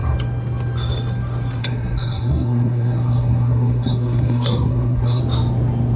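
Steady low hum with scattered light clicks and clinks of dishes and cutlery at a dining table.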